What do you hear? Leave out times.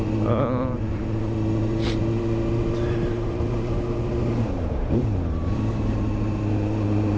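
Suzuki GSR750's inline-four engine running at steady revs while riding, with wind rush on the microphone.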